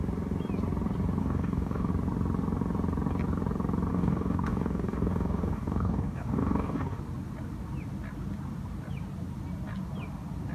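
A low, steady engine drone that swells about five and a half to six and a half seconds in and then drops away, with small birds giving short chirps throughout.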